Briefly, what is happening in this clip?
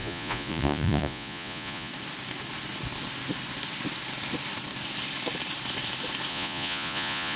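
Seasoned chicken thighs sizzling in a hot frying pan.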